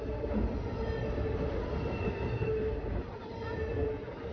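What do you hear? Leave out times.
Diesel freight locomotive horn sounding two blasts.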